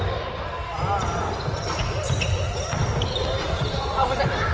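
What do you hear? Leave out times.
Basketball game sounds in a gymnasium.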